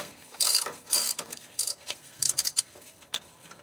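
Ratchet wrench clicking in a few short bursts of quick ticks over about two seconds, as it loosens the drain bolt on an automatic transmission's torque converter.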